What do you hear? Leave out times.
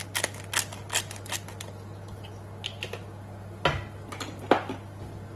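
Hand-held pepper grinder grinding white peppercorns.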